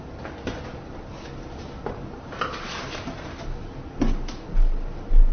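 Someone moving about a room: scattered faint clicks and light knocks, then several dull thumps in the last second and a half.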